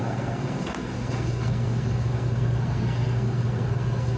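A steady low hum with a faint hiss, and a single sharp click about a second in.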